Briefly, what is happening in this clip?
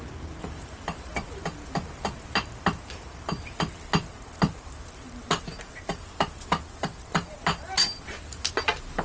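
Gränsfors Bruk Large Swedish Carving Axe taking small, quick chopping cuts into a cherry spoon blank, roughing out its shape.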